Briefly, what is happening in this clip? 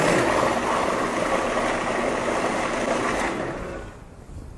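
Food processor motor running, pureeing cooked butternut squash and onion with stock.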